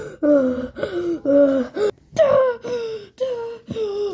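A child's high-pitched voice making short wordless cries one after another, about two a second, most of them falling in pitch.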